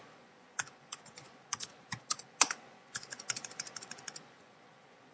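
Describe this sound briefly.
Typing on a computer keyboard.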